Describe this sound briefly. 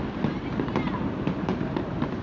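Fireworks display bursting.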